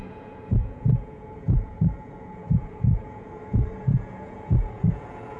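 Heartbeat sound in the soundtrack: paired low thumps, a double beat about once a second, over a faint steady drone.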